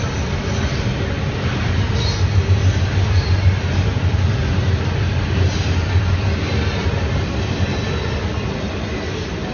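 Double-stack intermodal well cars of a freight train rolling past: a steady low rumble of steel wheels on the rails, with a few brief sharp clicks about two and a half to five and a half seconds in. The sound eases off gradually near the end.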